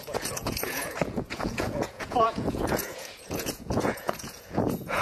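Running footsteps and phone-handling knocks close to the microphone, an irregular patter of thuds, with a short vocal cry about two seconds in.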